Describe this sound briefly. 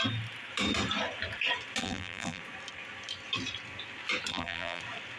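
Steel slotted spoon clinking and knocking against the pot as fried pakoras are tipped into the kadhi.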